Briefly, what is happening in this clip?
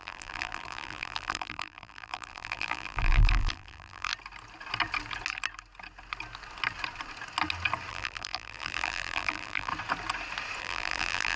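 Rain, sleet and hail striking a car's windshield and body: a steady wash with many irregular sharp ticks of pellets hitting the glass.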